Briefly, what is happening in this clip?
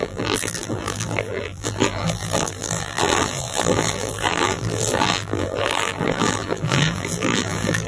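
Gloved hand crushing a powdery boiled brick.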